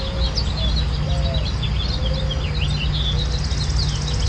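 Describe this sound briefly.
Outdoor garden ambience: small birds chirping over and over against a steady low rumble.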